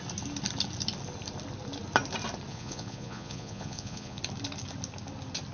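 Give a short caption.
Egg-coated potato chops deep-frying in hot oil in a karahi: a steady sizzle with scattered crackles and pops.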